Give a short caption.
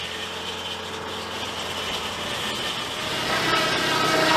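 Old sawmill machinery running, with a large circular saw blade whining, its pitch sagging and recovering as it cuts.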